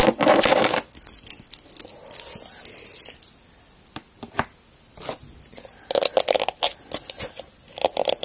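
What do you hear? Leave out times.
Small magnets handled close to the microphone for ASMR, clicking and scraping against each other in irregular crackly bursts.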